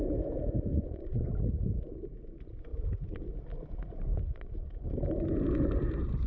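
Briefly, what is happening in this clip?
Muffled underwater sound from a camera held below the surface on a drift snorkel.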